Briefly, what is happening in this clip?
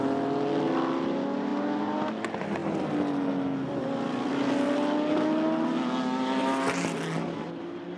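Several race cars accelerating hard and passing at speed, their engine notes climbing through the gears and dropping in pitch as they go by. Among them is the Matech Ford GT GT1 with its 5.3-litre V8.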